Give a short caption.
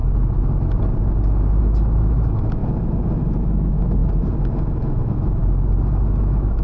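Vehicle driving, heard from inside the cab: the engine and road noise make a loud, steady low rumble with a rattling clatter, its pitch shifting with speed.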